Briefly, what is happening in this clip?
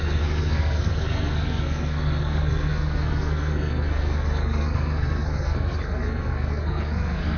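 A loud, steady low rumble of background noise with no distinct events.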